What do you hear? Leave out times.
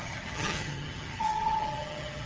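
Audi A4 instrument-cluster warning chime.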